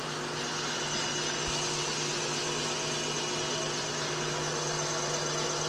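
Milling machine running steadily as a two-flute, center-cutting end mill plunges into round bar stock to cut a shallow socket. It is an even machine hum with no sharp knocks or changes in level.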